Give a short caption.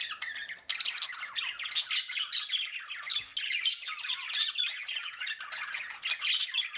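A group of budgerigars chattering, a dense, unbroken stream of many quick overlapping chirps and warbles.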